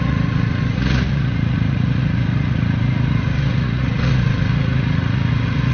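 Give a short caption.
AGT QH12R mini excavator's small engine running under working load, its pitch shifting as the hydraulics are worked, with a few sharp knocks from the machine.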